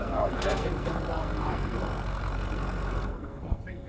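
Ford F-350 pickup's diesel engine, a Jasper replacement with about 7,000 miles on it, idling steadily under the open hood, then cutting off suddenly about three seconds in.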